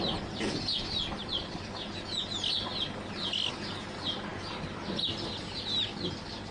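Several young domestic chicks peeping: a steady stream of short, high, downward-sliding peeps, often overlapping. The sound fades out just before the end.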